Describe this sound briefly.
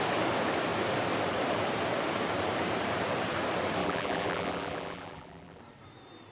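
Small rocky waterfall rushing steadily.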